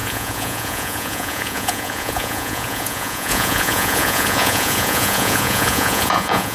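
Wok of pork offal and shallots simmering in its cooking liquid, a steady bubbling, with two quick sharp knocks near the end.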